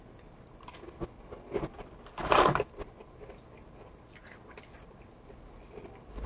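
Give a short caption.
A person eating crackers: scattered chewing and crunching.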